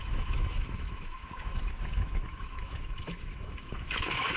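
A hand scoop net of trapped fish is tipped into a boat's hold, and the fish and water splash loudly for about half a second near the end. Before the splash there is a steady low rumble.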